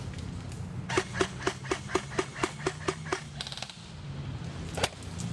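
Airsoft gun firing a rapid string of about ten shots, roughly four a second, then a quick pair of shots near the end.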